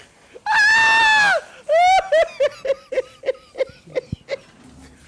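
A person's high-pitched scream held for about a second, followed by a run of short laughs that fall in pitch and fade away.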